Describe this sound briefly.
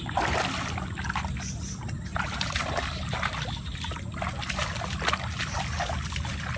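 Water trickling and dripping from a mesh crab trap just lifted out of the water.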